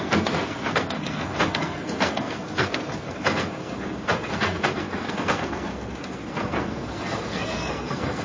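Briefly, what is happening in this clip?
Kobelco hydraulic excavator working under load, its bucket pushing against a large boulder: a steady engine drone with frequent irregular clanks and scraping knocks of metal on stone.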